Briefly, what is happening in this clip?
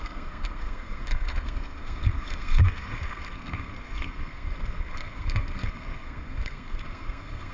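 Bicycle ridden along a dirt forest trail: tyres rolling over leaf litter and bumps, with the bike rattling and a few harder jolts.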